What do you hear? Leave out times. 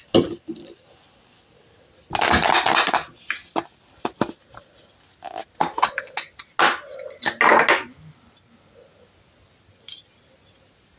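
Small plastic Burger King Happy Feet penguin toys being handled and worked.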